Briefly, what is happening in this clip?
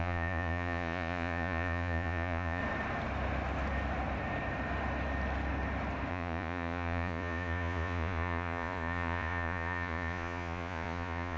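Coast Guard patrol ship passing at speed: a steady low engine drone over the rush of its wake.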